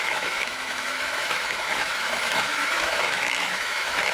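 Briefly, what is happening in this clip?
Electric hand mixer running steadily, its twin beaters whisking flour and milk into a cake batter.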